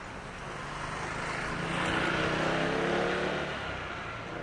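A motor vehicle drives past close by: its engine and tyre noise swell to a peak about halfway through, then fade away.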